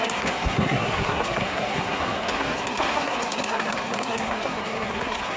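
Vehicle engine idling: a steady running noise with a low steady hum and scattered light ticks.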